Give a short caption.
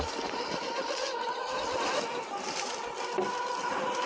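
Electric motor and geared drivetrain of an Axial SCX10 Pro RC rock crawler whining steadily as it crawls over rocks and leaf litter, with several sharp knocks as it strikes rock.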